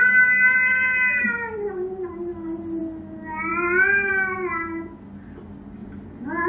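A cat meowing in three long, drawn-out calls with short pauses between them, each sliding down in pitch; the first is the longest and loudest.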